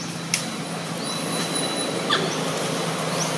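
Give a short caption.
Outdoor background noise: a steady hiss and low hum with a few short, quick falling chirps and faint clicks scattered through.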